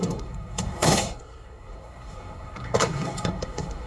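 Pneumatic framing nailer firing a nail into OSB sheathing: one sharp bang about a second in, followed by a few lighter knocks about three seconds in.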